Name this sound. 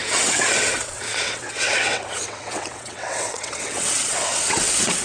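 breathing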